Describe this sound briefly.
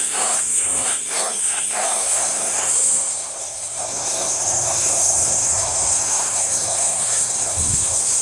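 Pressure-washer gun spraying water through a twin-nozzle holder onto vinyl house siding: a loud, steady hiss.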